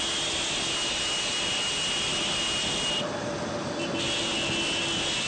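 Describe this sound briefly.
Road noise from a car and a pack of motorcycles moving along together, with voices calling out and long, high, steady tones that come and go over it.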